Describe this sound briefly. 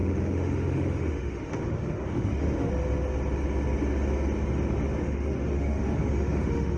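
Triumph Tiger Explorer XRx motorcycle's three-cylinder engine running under way, with steady wind and road rush.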